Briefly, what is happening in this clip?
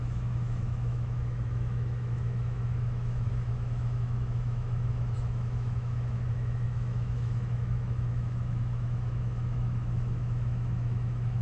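A steady low mechanical hum with a rumble underneath, unchanging in pitch and level, with now and then a faint tick.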